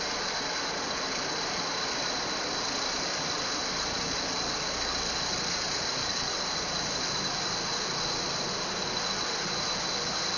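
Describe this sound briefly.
Air medical helicopter flying overhead on its approach: steady rotor and turbine engine noise with a thin high whine.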